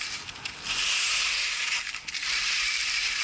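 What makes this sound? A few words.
skis on snow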